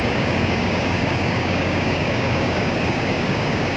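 Steady rushing noise with a constant low hum underneath, typical of a ship's deck with machinery running and wind on the microphone.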